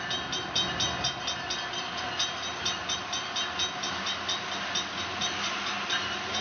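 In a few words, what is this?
crossing bell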